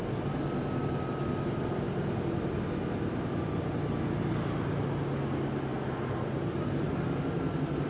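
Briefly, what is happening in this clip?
Interior ride noise of a Mercedes-Benz O530GL CapaCity L articulated bus under way: a steady hum of engine, drivetrain and road rumble that swells and eases with the driving. A faint whine glides up and down in pitch, and there are a few light ticks.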